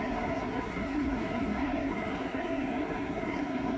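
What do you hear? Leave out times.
Electric train coming in, its motor whine slowly falling in pitch as it slows, over the rolling rumble of the wheels.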